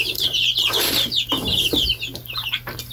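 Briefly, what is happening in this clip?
A brood of baby chicks peeping: many quick, high-pitched cheeps overlapping without a break, with a few faint knocks.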